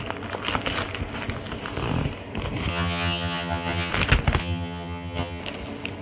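Plastic shrink-wrap being peeled off a hardcover book: irregular crinkling and crackling, then a louder, steady tearing rasp near the end.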